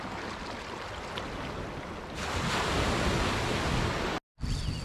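Surf washing onto the beach, growing louder about two and a half seconds in as a wave comes up, with wind buffeting the microphone. The sound cuts out completely for an instant near the end.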